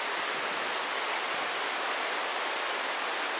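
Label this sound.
river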